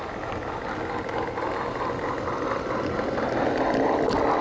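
HO-scale model train rolling along its track, heard from a camera riding on the train: a steady rolling rumble that grows louder, with a sharp click a little after four seconds in.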